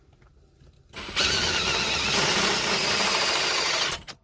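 Power drill on a long extension rod spinning up about a second in and drilling steadily through the plate that holds the steering column. It stops for a moment and starts again just before the end.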